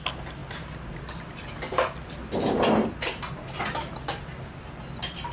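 Green glass soju bottle having its cap twisted open, then soju poured into a small shot glass about two and a half seconds in, with clinks and knocks of glass and dishes on the table as the glass is drunk from and set back down.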